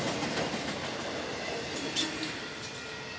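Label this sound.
freight train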